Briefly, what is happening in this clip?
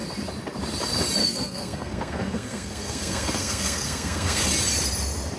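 Freight train cars rolling past with steady wheel-on-rail noise and clickety-clack over the rail joints.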